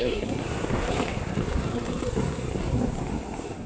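Wind buffeting the microphone in an irregular low rumble, over a faint steady engine hum that stops just before the end.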